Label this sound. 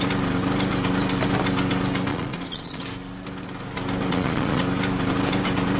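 toy motor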